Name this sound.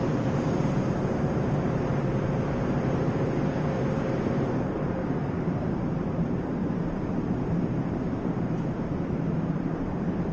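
ship deck noise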